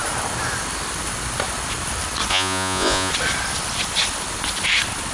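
Tennis rally on a hard court: a series of sharp knocks as the ball is struck by racquets and bounces on the court, the loudest about two and a half seconds in, over a steady low rumble.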